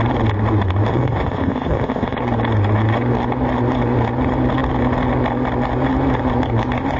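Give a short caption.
Engine of an off-road vehicle on sand dunes, running hard, its pitch rising and falling as the throttle is worked, with wind noise on the microphone.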